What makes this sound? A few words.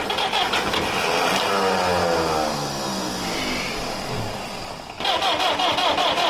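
starter motor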